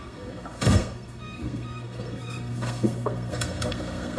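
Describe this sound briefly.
Over-the-range microwave being worked.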